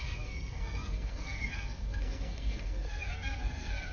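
Large warehouse-store background noise: a steady low rumble with faint, wavering high sounds over it.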